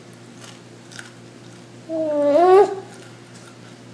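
A short hummed 'mm' from a voice, about two seconds in, lasting under a second and rising in pitch at the end. Around it are faint clicks of a baby chewing puff snacks.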